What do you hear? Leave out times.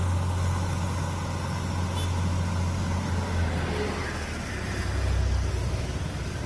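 Crawler bulldozer's diesel engine running steadily under load as it pushes soil, with road traffic passing.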